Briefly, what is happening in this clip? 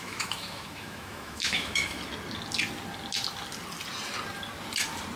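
Close-up wet mouth sounds of someone eating kenkey: irregular soft smacks and clicks of chewing, some coming in quick runs.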